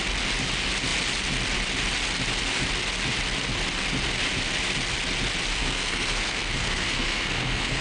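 Heavy rain pelting a car's windshield, heard from inside the car as a steady hiss with a low rumble underneath.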